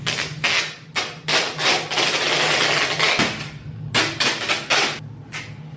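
Clear tape being pulled off the roll in a run of short rips, then one long steady pull of about a second and a half, then a few more quick rips and a last one.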